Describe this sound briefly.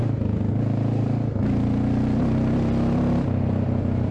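1988 Honda NX650 Dominator's single-cylinder four-stroke engine on its stock exhaust, ridden off-road. Its speed rises and falls with the throttle, with a few brief lifts off.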